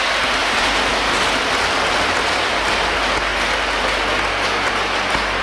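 Applause, a dense even clapping.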